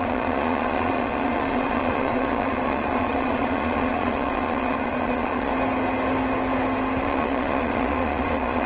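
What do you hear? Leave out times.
Built-in electric air pump of an air mattress switched on and running steadily as it inflates the mattress.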